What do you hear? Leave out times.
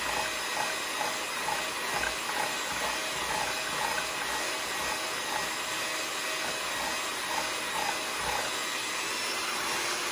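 Electric hand mixer running steadily, its beaters whipping instant coffee, sugar and hot water in a ceramic bowl.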